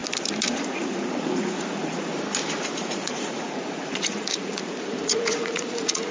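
Wrenches clinking on the muffler hanger bolt and bracket as the exhaust mount is tightened: irregular sharp metallic clicks, a few louder ones standing out.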